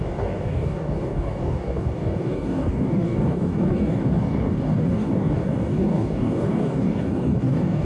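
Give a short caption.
Tait electric suburban train running along the track.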